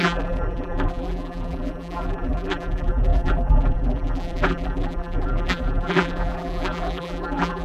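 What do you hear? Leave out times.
Scattered sharp knocks and slaps from a group of students performing a karate routine on a stage, over a steady low rumble and background voices.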